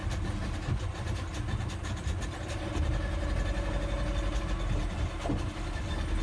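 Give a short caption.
A glass-bottom boat's engine running steadily with a low rumble and a faint steady hum.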